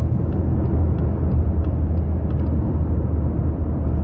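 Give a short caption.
2020 Subaru Crosstrek's flat-four engine through a Nameless Executive axleback exhaust, heard from inside the cabin.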